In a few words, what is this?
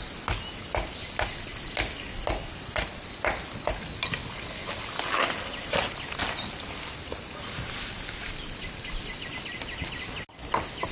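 hammer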